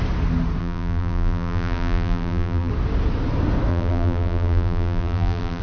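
Street traffic noise with a tram moving off close by, a steady low rumble throughout.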